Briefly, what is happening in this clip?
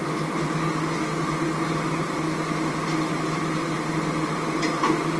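A steady machine hum, like a running fan, with a couple of faint clinks of a utensil against a frying pan as food is turned.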